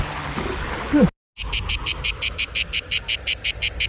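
A steady hiss, then an abrupt break, then an animal calling in a fast, even train of high chirps, about six or seven a second.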